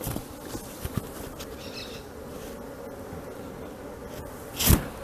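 A colony of honey bees buzzing steadily, with a few light clicks and a single sharp thump about five seconds in.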